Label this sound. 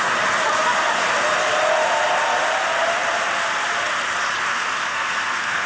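audience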